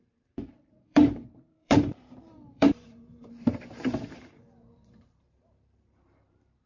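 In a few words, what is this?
bamboo chopping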